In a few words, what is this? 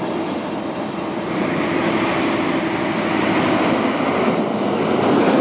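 diesel locomotive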